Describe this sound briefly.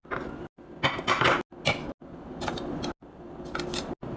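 Short crinkles, taps and clicks of deli meat being handled from its plastic packs and laid into glass storage containers.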